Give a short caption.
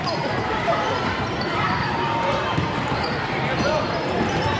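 Basketball being dribbled on a hardwood gym floor, with sneakers squeaking and voices of players and onlookers echoing in a large hall.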